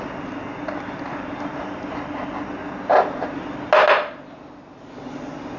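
Kitchen knife cutting through a sandwich on a plastic cutting board: two sharp knocks a little under a second apart about halfway through as the blade strikes the board, the second louder. A steady low hum runs underneath.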